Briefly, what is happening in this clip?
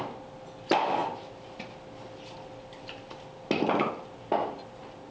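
About six sharp knocks of a hand tool striking wood, at irregular intervals and each with a short echo. A faint steady hum runs underneath.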